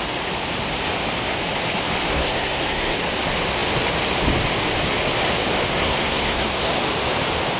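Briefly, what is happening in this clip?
Waterfall pouring down a rock face into a pool: a loud, steady, unbroken rush of falling water.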